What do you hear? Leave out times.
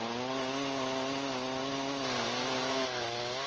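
Stihl chainsaw on a micro chainsaw mill ripping lengthwise through wild black cherry, a hard wood, on a freshly touched-up chain, its engine pitch wavering up and down under load.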